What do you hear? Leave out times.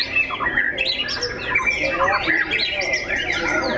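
White-rumped shamas singing, a dense run of quick whistled and chattering phrases with several birds overlapping.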